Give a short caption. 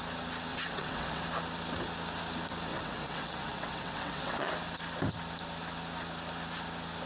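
Steady machine hum in a food-shop kitchen.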